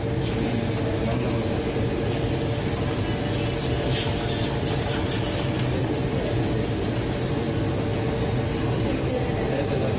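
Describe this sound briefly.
Steady low drone with a constant mid-pitched hum from a Kawasaki C151 metro train standing at a platform with its doors open, its onboard equipment running.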